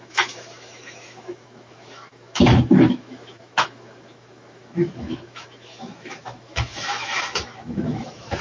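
Full-size football helmet being handled and set down, with two sharp knocks close together about two and a half seconds in. Light clicks and rustles of handling come before and after.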